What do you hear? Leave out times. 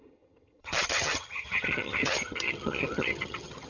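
Shotgun shots fired at a passing flock of ducks.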